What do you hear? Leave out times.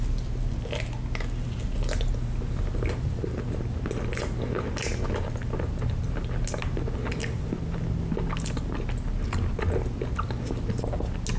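Close-miked chewing and wet mouth sounds of someone eating soft, creamy tiramisu cake from a metal spoon, with small crunches and many sharp clicks scattered throughout. A steady low hum runs underneath.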